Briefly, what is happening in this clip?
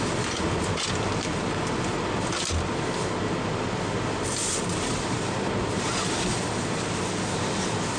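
Scattered clicks, knocks and rattles from the driver handling things in a small truck's cabin, one longer rustle among them, over a steady background hum.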